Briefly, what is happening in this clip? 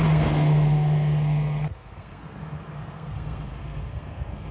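1959 Chevrolet Corvette's V8 running through its bumper-exit exhaust as the car drives by at low speed, a steady deep engine note.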